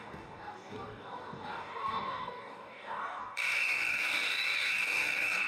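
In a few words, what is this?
buzzer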